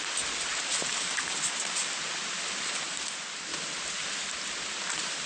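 Steady rain falling, an even hiss with no pauses, with a few faint short clicks.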